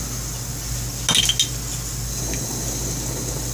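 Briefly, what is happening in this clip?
Handheld propane torch.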